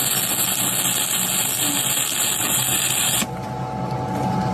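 Electric arc welding on a steel truck countershaft: the steady hiss of the arc, which stops about three and a half seconds in.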